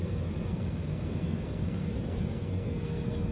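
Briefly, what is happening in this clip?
Steady low rumble of airflow and the Pratt & Whitney PW1100G geared turbofans heard inside the cabin of an Airbus A320neo in the flare just above the runway.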